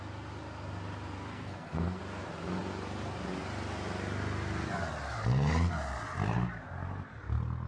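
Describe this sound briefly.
Pickup truck engine pulling along a muddy dirt track, revving up in short bursts again and again.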